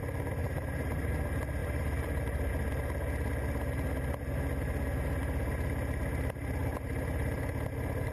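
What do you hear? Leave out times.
Motorcycle engine running steadily at cruising speed on the open road.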